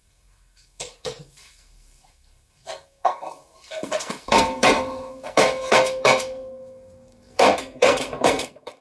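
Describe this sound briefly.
Classic Mini rear brake drum being knocked with a metal bar to work it off, giving about eight sharp metallic knocks in two clusters. Each knock leaves the drum ringing with a clear tone. A few lighter clicks of the tool come before them.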